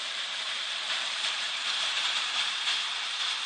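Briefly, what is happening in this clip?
Battery-powered toy trains running on plastic track: a steady whirring of their small motors and gears with the wheels rattling along.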